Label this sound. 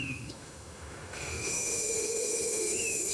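bird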